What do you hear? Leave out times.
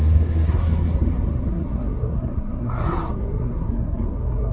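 Steady low rumble of vehicle noise.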